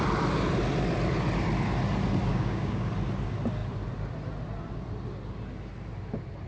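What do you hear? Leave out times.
Passenger hovercraft's engines and ducted air propellers running with a loud, steady drone and a low hum.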